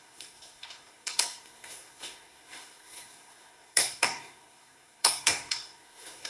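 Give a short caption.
Click-type torque wrench ratcheting on a scooter's cylinder head bolt: a run of separate sharp metallic clicks, a few of them louder, as the bolts are brought up to torque in sequence.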